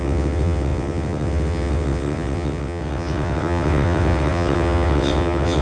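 Steady low rumble, with a few short high bird calls about five seconds in.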